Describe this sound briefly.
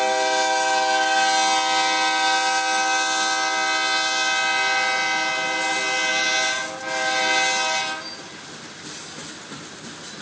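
BNSF diesel freight train approaching, its rumble growing louder.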